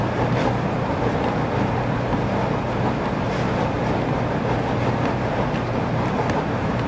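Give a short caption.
Steady mechanical noise, an even rumble and hiss with a low hum, holding one level throughout, with a few faint light ticks on top.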